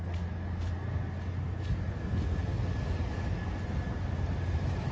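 Diesel engines of a John Deere motor grader and a Volvo wheel loader running under load as they plow snow: a steady low rumble, with a faint steady whine above it.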